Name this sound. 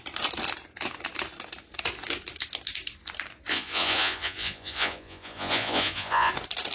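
candy wrapper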